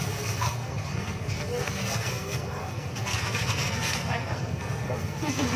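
Market ambience: background chatter of several voices over a steady low hum, with a few light clicks and rustles.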